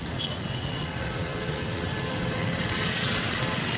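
Road traffic running past: motorcycle and auto-rickshaw engines and tyre noise as a steady wash, with a brief faint high squeal about one and a half seconds in.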